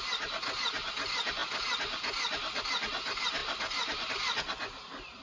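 Volvo B230 four-cylinder engine being cranked over on the starter without firing for a compression test, with an even pulse from each compression stroke. The cranking stops near the end.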